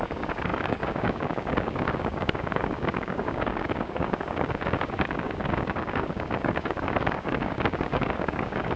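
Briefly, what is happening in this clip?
Wind buffeting the camera microphone of a motorcycle riding along a gravel road, mixed with the bike's engine and the tyres on loose gravel, a steady rushing noise with constant fine crackle.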